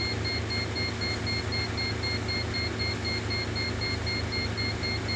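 Steady machine hum with a high-pitched beep repeating rapidly over it.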